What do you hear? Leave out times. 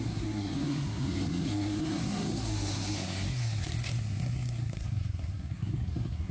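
Off-road vehicle engine running under throttle, its pitch wavering up and down.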